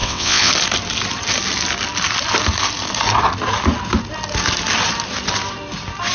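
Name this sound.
plastic wrap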